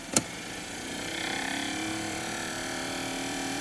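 A click from the range switch of a Heathkit MI-2901 fish spotter, then the unit's internal display motor speeding up as it is switched back to the 60 range. Its hum rises in pitch over a second or two and then settles into a steady tone.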